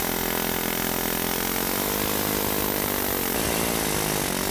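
Pneumatic air hammer running continuously with a punch against the back of the pinion, a rapid steady hammering, driving the pinion out of a Dana 44 front axle housing.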